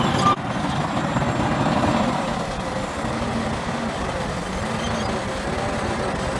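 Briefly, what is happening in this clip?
Heavy diesel engines of a Shantui crawler bulldozer and a tipping dump truck running steadily as the dozer pushes earth.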